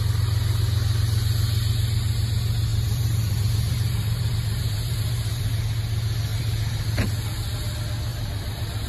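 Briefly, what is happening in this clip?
GE ES44AC freight locomotive's V12 diesel engine running with a loud, steady low drone as it approaches and passes.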